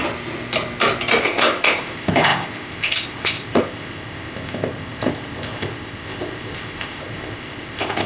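Small metallic clicks and ticks from hands working a keyed drill chuck: a drill bit pushed into the jaws and slip joint pliers fitted over a second bit set in the key hole to lock the chuck. The clicks come about nine times in the first half, then handling goes almost quiet.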